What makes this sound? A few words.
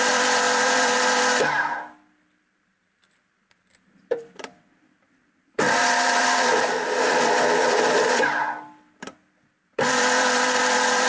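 lathe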